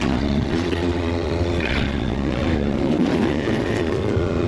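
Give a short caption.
Rock buggy's engine running at low revs as it crawls over large boulders, its revs shifting a few times, with a few sharp clicks.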